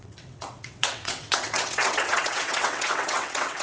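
A small group of students clapping. It starts with a few claps about half a second in and quickly fills into steady applause.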